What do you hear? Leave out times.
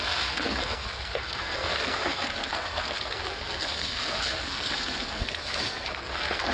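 Shallow creek water rushing and gurgling steadily, with irregular splashing as rubber boots stir through the flow.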